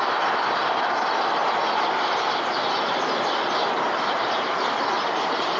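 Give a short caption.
Embraer 175 jet airliner on final approach overhead.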